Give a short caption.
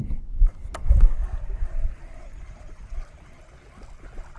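Water trickling and lapping against a kayak hull.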